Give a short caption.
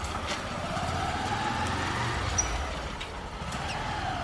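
Honda CG 150 Titan motorcycle's single-cylinder four-stroke engine running as it is ridden slowly at low speed, the revs rising and falling. There are a few sharp clicks along the way.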